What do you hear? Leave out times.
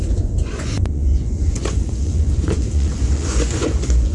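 Passenger train carriage running with a steady low rumble, overlaid by rustling and handling clicks of clothing and a phone close to the microphone.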